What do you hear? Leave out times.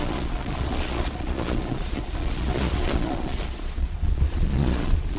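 Wind rushing and buffeting over an action camera's microphone during a fast descent on snow, a loud, steady rush with a shifting texture, mixed with the scrape of edges on snow.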